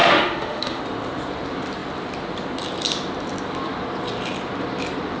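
Quail eggs being cracked open over a glass blender jar: one loud, sharp crack at the very start, then a few faint clicks of shell.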